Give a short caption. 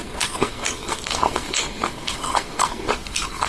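A person chewing a mouthful of braised pork close to the microphone.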